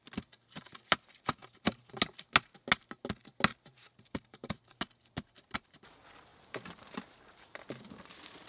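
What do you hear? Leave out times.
Loose sandy soil being scraped and packed by hand around the base of an upright wooden pole in a dug hole: gritty scratching with scattered sharp knocks.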